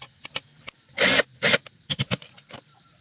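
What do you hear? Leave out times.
Metal hand tools knocking and clanking on a small tractor's steel wheel rim while the tyre is being taken off.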